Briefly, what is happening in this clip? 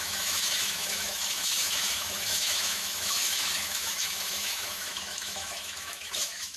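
Kitchen tap running water onto wheat grains in a plastic colander while a hand stirs the grains to rinse them, a steady splashing with small swells as the grains are turned.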